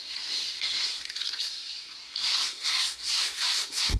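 Worn paintbrush loaded with lime whitewash scrubbed against rough wooden wall boards. Faint scraping at first, then from about halfway a run of brisk hissing strokes, roughly two a second, ending in a short sharp knock.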